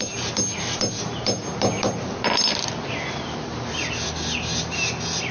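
A hammer tapping a grommet-setting tool on its anvil, about seven sharp metallic strikes over some two and a half seconds, the last few quick and close together, flaring a metal grommet and pressing it shut through the awning fabric. Birds chirp in the background once the hammering stops.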